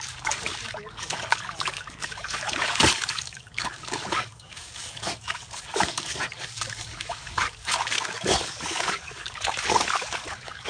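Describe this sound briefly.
A dog rolling and wallowing in a muddy puddle: irregular wet sloshing and squelching of mud and water.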